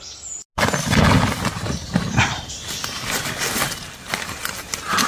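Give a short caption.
Dry bamboo leaves crackling and a sack rustling as a person shifts and handles things on the forest floor.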